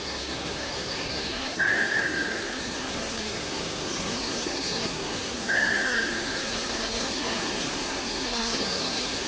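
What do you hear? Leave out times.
Birdsong over a steady, even background hiss.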